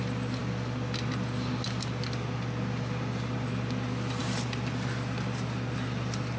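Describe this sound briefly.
Steady low hum in the background, with a few faint metallic clicks and clinks from a bolt, washer and tools being handled by hand.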